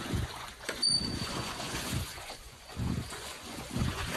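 River water splashing around a rafting boat, picked up by a phone microphone, with low thuds about once a second and one sharp click about a second in.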